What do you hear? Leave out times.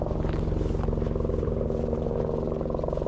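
A motor passing at a distance.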